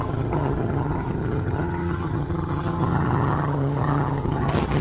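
Yamaha motorcycle engine running steadily while being ridden, its pitch holding nearly level.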